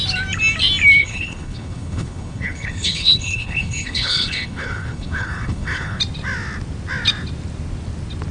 Point Reyes Station, CA, USA - red winged blackbird mating call
number of Red winged blackbird males doing there mating calls above the marshland of Tomales Bay ... In a second half of the recording you could hear a female responding
29 March